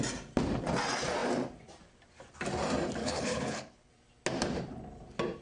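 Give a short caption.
Metal clutch drums and hubs from a Ford 6R80 automatic transmission being handled.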